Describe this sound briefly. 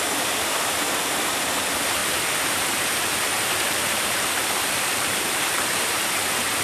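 Steady rushing of water, an even hiss-like noise with no breaks.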